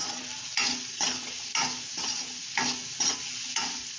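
A spatula scrapes and stirs boiled potato pieces with onion and capsicum around a kadhai, in quick regular strokes about two a second. A light sizzle of frying runs underneath.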